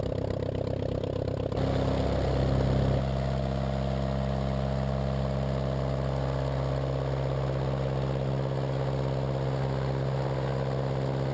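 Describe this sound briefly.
Rebuilt Walter Minor 4-III inverted four-cylinder air-cooled aircraft engine, 105 hp, running steadily on a test stand and turning a ground-adjustable aluminum propeller.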